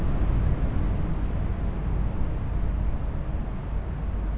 church, migojnice, slovenija - arched atrium
night sonic scape, full moon, strong wind all around, from within the atrium
Griže, Slovenia, 15 February 2014